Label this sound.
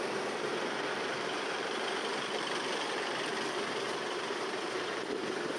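vehicle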